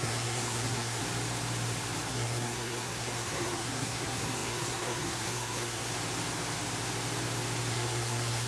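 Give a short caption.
Cruise boat's engine running steadily under a constant rushing hiss of wind and water.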